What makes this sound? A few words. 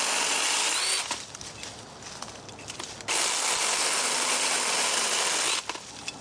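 electric chainsaw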